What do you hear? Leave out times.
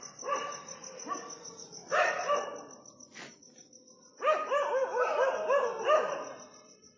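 Dog barking in repeated bouts of short calls, with short pauses between the bouts.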